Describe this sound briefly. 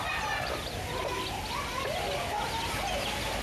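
Chickens and chicks calling while they feed: a steady stream of short clucks and peeps from several birds, overlapping.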